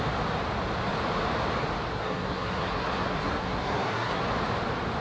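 Steady rushing background noise at an even level, with no distinct clicks, calls or other separate sounds.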